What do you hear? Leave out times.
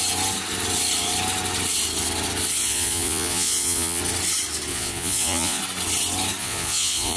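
Petrol brush cutter running steadily while its metal blade chops dried grass into chaff.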